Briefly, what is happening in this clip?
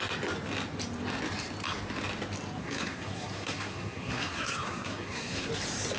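Wet chewing and lip-smacking of people eating rice and curry with their hands.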